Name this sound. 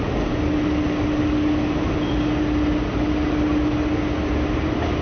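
machinery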